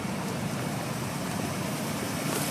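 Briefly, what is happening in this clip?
Classic cars driving past one after another at slow parade pace, engines running steadily.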